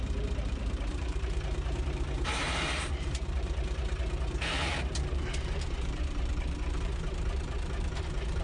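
UTB 445 tractor's four-cylinder diesel engine running steadily, heard from inside the cab. Two short bursts of hiss come about two and a half and four and a half seconds in.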